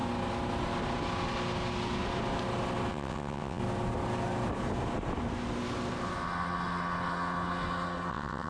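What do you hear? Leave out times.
Motorboat engine running at speed, with wind and water rushing past.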